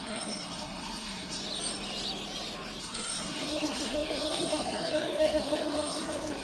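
An Indian Railways electric multiple unit (EMU) train idles at a platform with a steady low hum. A long, steady tone sounds for about four seconds from around the middle. Birds chirp and people's voices come from the crowd.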